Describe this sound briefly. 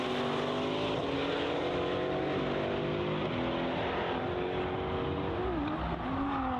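Mercedes-AMG GT R Pro's twin-turbo 4.0-litre V8 with an Fi aftermarket exhaust, accelerating hard from a drag-race launch.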